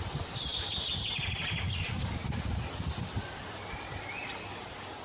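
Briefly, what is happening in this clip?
Woodpecker calls.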